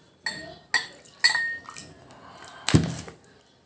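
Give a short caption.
Glass whisky bottle and drinking glasses clinking a few times with short ringing tones.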